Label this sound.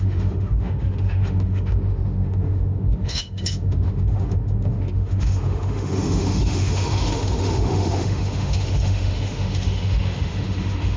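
draining water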